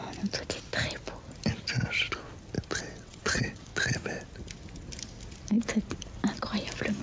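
Whispered speech in short, breathy phrases broken by brief pauses, with small mouth clicks.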